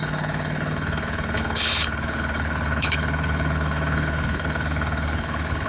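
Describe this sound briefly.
Pneumatic impact wrench firing in short bursts on a truck wheel's lug nuts.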